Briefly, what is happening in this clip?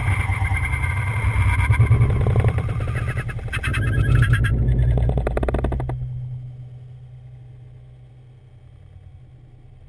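Car and front passenger tire running at speed through a critical-speed yaw test: loud rushing road and wind noise over a low rumble.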